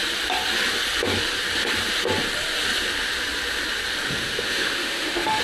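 Diced potatoes sizzling steadily in hot oil in an open aluminium pressure cooker, with a wooden spatula clicking against the pot a few times as they are stirred and one louder knock near the end.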